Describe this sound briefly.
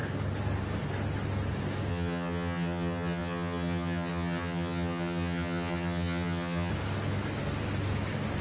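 A steady, loud engine or pump drone with a constant hiss of high-pressure water jets spraying across a steel barge deck to wash off crushed iron ore.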